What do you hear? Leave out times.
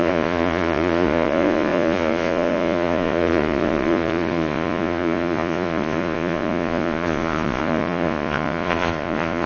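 Engine running steadily, heard from inside a pickup's cab.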